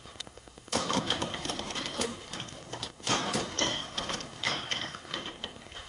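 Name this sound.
ratchet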